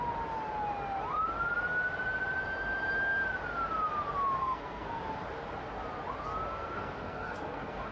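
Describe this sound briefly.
Emergency vehicle siren sounding a slow wail: each cycle rises quickly, holds at the top.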